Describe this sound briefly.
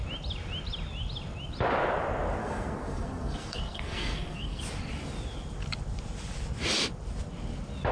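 Shotgun shots during a deer drive, about eight of them at irregular intervals.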